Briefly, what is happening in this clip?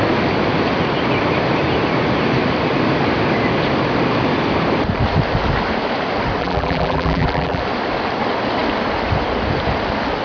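Steady rush of a shallow, rocky stream running over stones.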